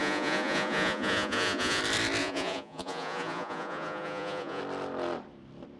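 Ford Mustang GT's 5.0 V8 held at high revs in a burnout, its rear tyres spinning against the pavement with a rough hiss. The car then runs on down the road at high revs, and the engine note drops off sharply about five and a half seconds in.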